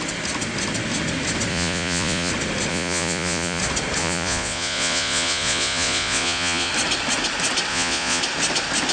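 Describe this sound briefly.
Homemade coal-fired steam engine running, its exhaust chuffing in a quick, even beat over the hiss of steam escaping from a leaky boiler.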